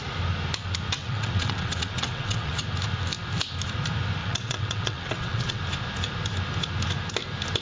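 Hand screwdriver turning out a laptop's heat sink screws: frequent small metallic clicks and ticks of the bit on the screw heads, over a steady low hum.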